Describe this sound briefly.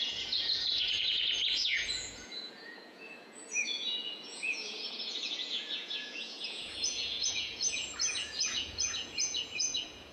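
Songbirds singing.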